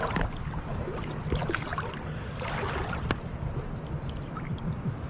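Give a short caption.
Shallow river water splashing and sloshing in irregular bursts as a hooked sea-run cutthroat trout is grabbed by hand and lifted from the water.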